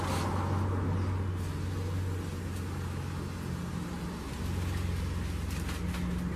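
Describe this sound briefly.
A foil (mylar) balloon being blown up by mouth through a drinking straw, its foil crinkling in a few short crackles, over a steady low rumble.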